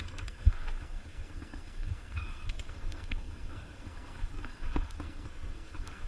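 Mountain bike riding over a dirt trail, heard from the bike: a steady low rumble of wind on the microphone with scattered sharp clicks and rattles from the bike over bumps, and one sharper knock about half a second in.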